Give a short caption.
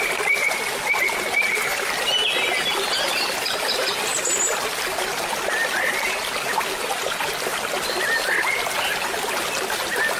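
Wild birds calling in short, repeated chirps, including a burst of four loud notes and later a quick run of notes, over a steady rush of flowing stream water.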